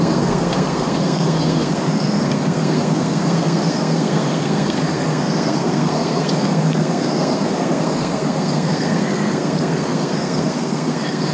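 Crickets chirping in a steady repeating rhythm, with a few faint clicks.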